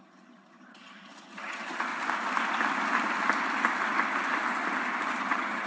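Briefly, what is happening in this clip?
Audience applauding in a large hall.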